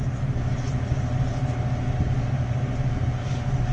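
Steady low hum with a faint, even hiss from the stovetop, where a lit gas burner is heating a pan of sliced onions in olive oil.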